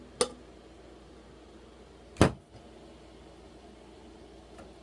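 Stainless steel saucepan and spatula knocking against hard surfaces: two light clicks about half a second in, then one loud sharp clank about two and a half seconds in as the pan is put down.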